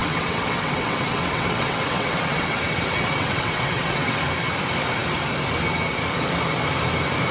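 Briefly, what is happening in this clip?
PD2 maize grits milling machine running at a steady, even pitch while it grinds corn, with a faint steady high whine over the mechanical noise.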